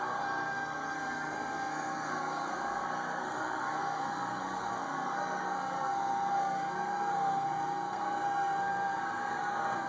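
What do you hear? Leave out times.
Argo amphibious ATV's engine running steadily as it drives through water and reeds.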